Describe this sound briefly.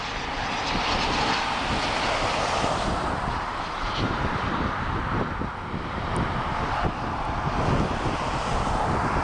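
Cessna Citation CJ4's twin Williams FJ44 turbofans on landing approach.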